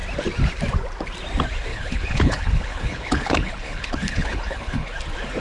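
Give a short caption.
Water lapping and slapping against the hull of a small boat.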